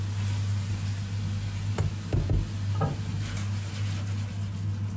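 Peppers, onion and pineapple sizzling in a stainless steel frying pan being stir-fried, over a steady low hum. A few sharp knocks come about two to three seconds in as the pan and spatula are worked.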